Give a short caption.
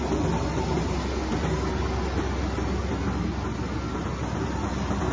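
Single-phase combined rice mill (huller and whitener) running steadily, a low motor hum under an even rushing hiss of grain and air moving through the machine as paddy is hulled and the rice whitened.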